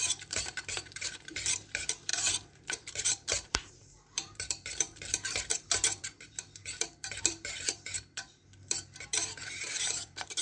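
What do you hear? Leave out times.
A utensil stirring thick lemon curd in a metal saucepan, with many irregular clicks and scrapes against the pot as butter is worked into the cooked, thickened curd.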